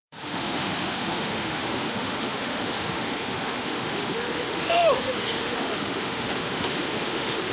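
Muddy floodwater rushing steadily across a road, a continuous loud rush of water. A person's voice calls out briefly about four and a half seconds in.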